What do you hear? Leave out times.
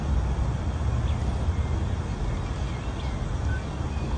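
Outdoor park ambience: a steady low rumble throughout, with faint scattered bird chirps.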